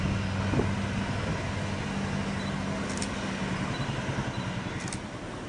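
Steady rumble and hiss of a Boeing 737-800's CFM56 jet engines at taxi power. Under it runs a low, steady engine hum from a road vehicle close by, which fades out about three and a half to four and a half seconds in.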